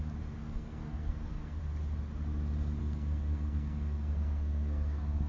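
Steady low drone of a Cessna light plane's piston engine and propeller passing overhead, heard from the ground; it grows a little louder about one and a half seconds in.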